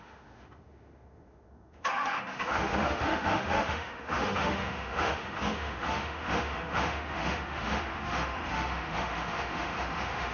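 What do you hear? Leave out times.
12-valve Cummins inline-six diesel cold-starting at 19 degrees with no grid heater and no block heater.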